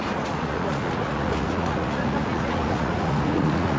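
City traffic noise: a steady low hum of vehicle engines on the street, with voices of people nearby.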